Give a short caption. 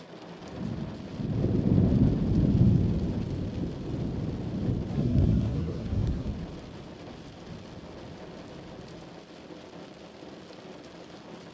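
Heavy rain falling steadily.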